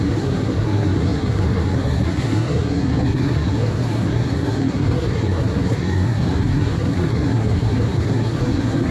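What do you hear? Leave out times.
Several school bus engines idling together, making a steady low drone with an even hum above it.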